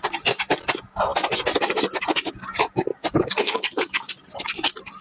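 Close-miked chewing of a crunchy raw green chili pepper: a quick, irregular run of crisp crunches and wet mouth clicks.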